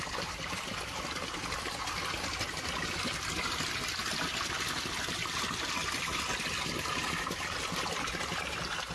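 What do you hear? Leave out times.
Spring water pouring from a metal spout into a water-filled basin: a steady splashing trickle.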